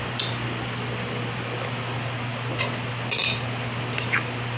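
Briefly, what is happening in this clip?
Spoon and fork clinking and scraping against a plate while eating rice.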